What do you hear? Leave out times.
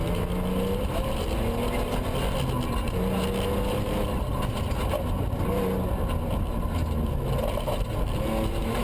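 Toyota pickup rally truck's engine heard from inside the cab, revving up and dropping back again and again as the driver works through the gears at stage speed. Under it runs a heavy, steady rumble of tyres and suspension on the dirt road, with a few sharp knocks.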